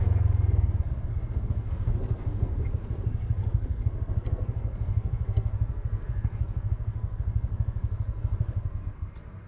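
Small motor scooter engine running as it rides along a dirt track, a low pulsing rumble that gets quieter near the end.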